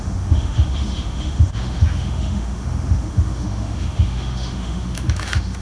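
Outdoor morning ambience: birds chirping faintly in short calls over a steady low rumble with irregular soft thumps, and a brief rustle shortly before the end.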